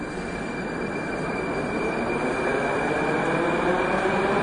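Moscow Metro train running alongside the platform, growing steadily louder. It carries a thin steady high whine over its rumble, and from about three seconds in a lower motor whine rises in pitch as the train picks up speed.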